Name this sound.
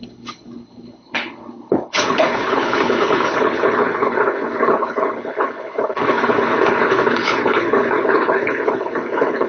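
electric kettle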